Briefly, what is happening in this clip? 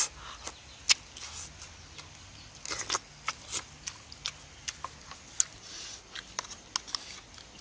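A person eating fish stew: irregular chewing and smacking clicks.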